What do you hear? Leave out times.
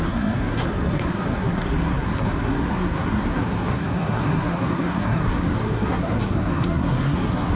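Steady cabin noise of an Airbus A380 airliner in flight, an even low rumble and rush of engines and airflow.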